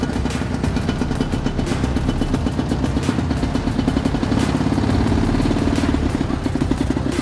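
Small engine of a 1964 Jiger 152 six-wheeled amphibious ATV running under way, with a rapid, even pulse; it picks up briefly about four and a half seconds in.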